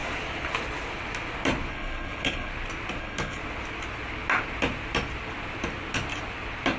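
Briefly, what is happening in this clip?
A curved machete blade striking the slats of a wooden packing crate to break it open: a few light taps.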